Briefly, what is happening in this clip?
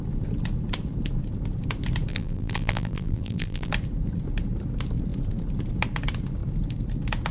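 Wood fire burning in a fireplace: a steady low rush of flames with frequent, irregular crackles and pops from the logs.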